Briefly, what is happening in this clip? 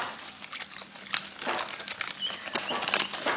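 Plastic snack wrappers crinkling and rustling in irregular bursts as they are handled.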